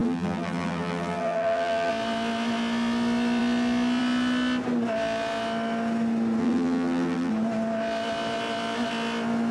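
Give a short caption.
Škoda Felicia Kit Car rally engine at full stage pace, heard from inside the cabin.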